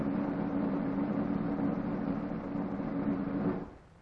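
A steady low hum over a hiss, which cuts off suddenly near the end.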